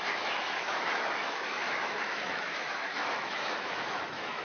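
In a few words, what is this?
snooker balls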